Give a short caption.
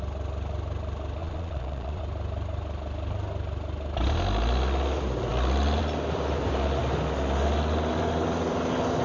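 Dresser 100G track loader's diesel engine running, revving up and easing back down several times as the machine works.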